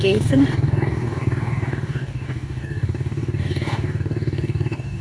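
Small motorcycle engine running steadily at low revs, easing off a little near the end.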